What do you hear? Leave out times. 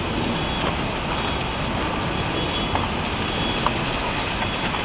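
Steady rushing noise of a helicopter in flight, with a few faint clicks.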